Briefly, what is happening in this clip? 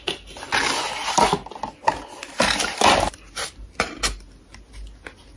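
Cardboard perfume box being opened by hand.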